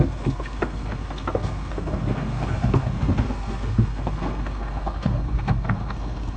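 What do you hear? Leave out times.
Heavy earthmoving machinery's diesel engine running low and steady, under frequent sharp knocks and clatter of rock being pushed or dumped.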